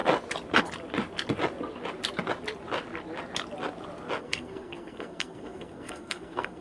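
Close-up eating sounds: chewing and lip smacking, with fingers mixing rice and curry on plates and a serving spoon scraping a bowl, heard as many short irregular clicks and smacks, the loudest about half a second in.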